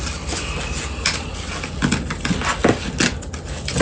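Rustling of ribbon and paper being handled on a cardboard gift box, with a few short, sharp clicks and taps as the ribbon is pulled loose.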